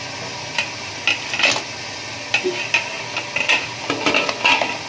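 Metal slotted spoon clinking and knocking against the rim of a metal cooking pot as fried potato pieces are tipped into simmering moong dal: a run of irregular sharp clinks.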